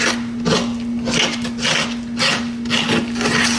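Banana bread batter being stirred by hand in a mixing bowl, the utensil scraping the bowl in rhythmic strokes about twice a second.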